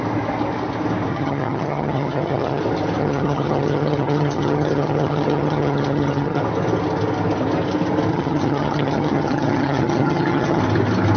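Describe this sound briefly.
Rebuilt Mazzoni DTM 300 soap plodder running on test: its new electric motor driving through V-belts into the reduction gears, a steady mechanical hum with gear whir.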